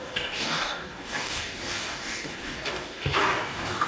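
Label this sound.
knocks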